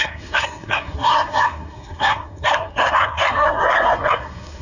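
Dogs barking repeatedly: a run of short barks, a few at a time at first, then coming thick and overlapping in the second half.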